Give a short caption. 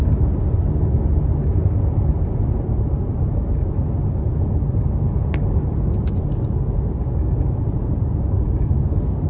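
Steady rumble of a car driving at highway speed, heard from inside the cabin: tyre and road noise with the engine underneath, plus a few faint clicks.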